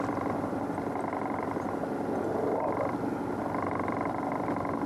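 Outboard boat motor running steadily at trolling speed, with a splash right at the start as a hooked fish thrashes at the surface beside the boat.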